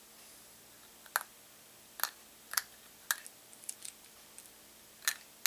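.32-caliber lead buckshot pellets dropped one at a time into a plastic shotshell hull, each landing with a sharp click, about eight clicks at uneven intervals.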